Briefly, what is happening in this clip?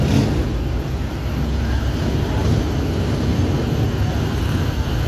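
Heavy semi-truck's diesel engine running as it pulls a loaded flatbed trailer slowly past, a steady low engine sound.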